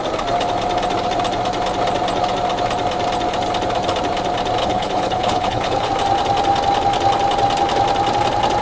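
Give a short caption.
Bernina Aurora 440 QE sewing machine stitching a straight seam through fabric.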